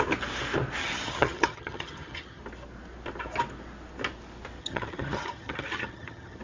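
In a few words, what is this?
tape rubbing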